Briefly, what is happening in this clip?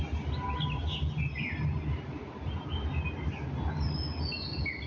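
Small birds chirping and whistling, many short overlapping calls coming and going, over a steady low rumble.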